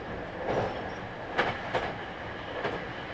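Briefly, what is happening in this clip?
Running noise inside a 651-series limited-express motor car (Moha 650) with MT61 traction motors: a steady rumble of wheels and running gear at speed with a constant high tone.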